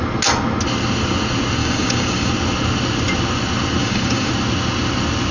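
Furnace gas valve clicking open once, about half a second in, over the steady hum of the running furnace, followed by a faint steady hiss of gas flowing through. The click and the gas seeping through are the sign that the valve is energized and opening.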